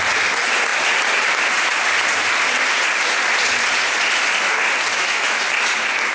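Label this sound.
applause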